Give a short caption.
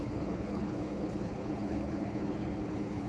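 MTR M-Train electric multiple unit running, heard from inside the passenger car: a steady rumble with a constant motor hum.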